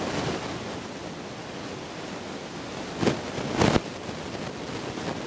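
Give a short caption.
Wind buffeting the microphone: a rushing noise that swells and fades in gusts.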